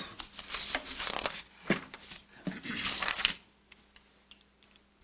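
Irregular rustling and clicking handling noises with a couple of soft knocks, then quiet room tone about three and a half seconds in.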